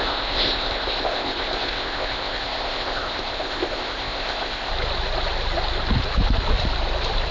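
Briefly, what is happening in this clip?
Steady rushing and gurgling of a shallow woodland stream.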